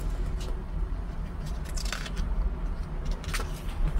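Glossy pages of a large photobook being handled and turned by hand: a few soft paper rustles and swishes.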